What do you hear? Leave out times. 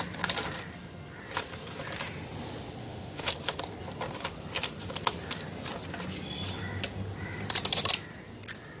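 Scattered sharp clicks and taps of a wooden screen-printing frame and paper sheets being handled as a card is lined up under the screen.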